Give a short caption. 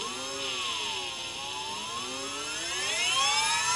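MAC 2000W lawnmower motor running unloaded on a 20S pack (about 76 V) and whining as it is spun up and down.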